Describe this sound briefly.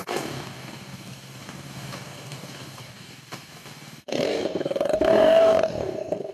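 Dirt bike engines revving, the pitch climbing and falling again several times across a run of abruptly cut clips.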